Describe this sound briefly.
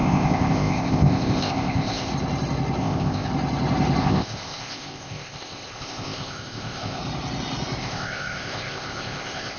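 Homemade bandsaw mill running steadily, its blade cutting lengthwise through a plank of old teak.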